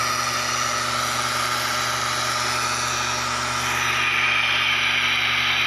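Backpack mist blower's two-stroke engine running steadily, with the rush of air from its long blowing nozzle.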